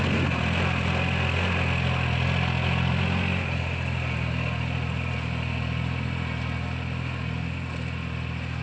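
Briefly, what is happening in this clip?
Kubota L4018 tractor's diesel engine running steadily under load while ploughing.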